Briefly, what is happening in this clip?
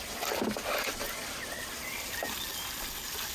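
A knife chopping through roast chicken onto a wooden cutting board.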